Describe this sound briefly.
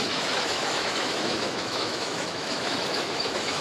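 Tank cars of a metre-gauge freight train rolling past close by: a steady rumble of steel wheels on rail with rapid clicking as the wheels cross rail joints.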